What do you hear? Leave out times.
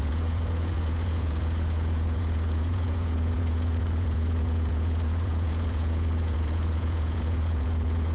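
Cessna 152's four-cylinder Lycoming O-235 engine and propeller droning steadily in flight, heard inside the small cabin.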